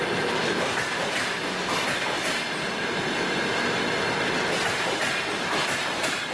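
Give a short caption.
Double-deck passenger coaches rolling past as the train departs, their wheels clicking over the rail joints.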